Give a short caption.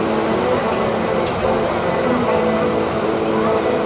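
Steady surf and wind noise with the drone of distant jet boat engines, several held tones that shift slightly in pitch.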